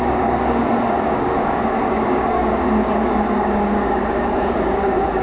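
Interior running noise of a light rail transit car: a steady rumble with several constant humming tones.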